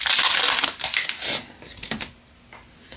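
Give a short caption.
A baseball card pack's wrapper being torn open and crinkled by hand.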